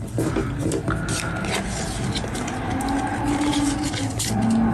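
Pokémon trading cards being handled on a wooden table: a faint rustle of cards sliding and stacking, with a few light clicks and taps.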